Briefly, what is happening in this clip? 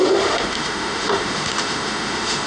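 Cardboard product boxes handled on a desk.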